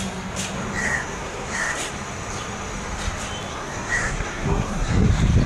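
Crows cawing, with short separate calls about a half, one and a half and three and a half seconds in. Near the end a low rumbling noise comes up and is louder than the calls.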